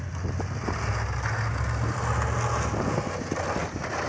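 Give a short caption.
Pickup truck engine running under load as the truck plows snow with its front blade, with the rush and scrape of the blade pushing snow across the pavement.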